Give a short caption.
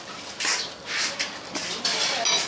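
Ceramic noodle bowls and wooden chopsticks clinking and knocking against each other and on a slatted wooden table in scattered taps.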